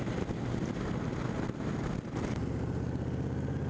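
Honda VTX 1300R's V-twin engine running under way, mixed with wind noise on the bike-mounted microphone. About two and a half seconds in, the wind noise drops back and the engine's low, steady note stands out.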